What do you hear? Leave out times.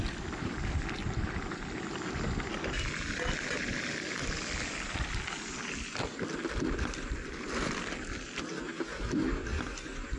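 Bacon-wrapped trout frying in a pan on a camp stove, sizzling steadily, with a few clicks and knocks mixed in.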